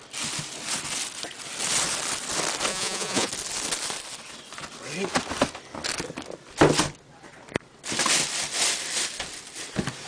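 Thin plastic shopping bag rustling and crinkling as a cardboard shoebox is pulled out of it, with a couple of short sharp knocks from the box about six and a half seconds in.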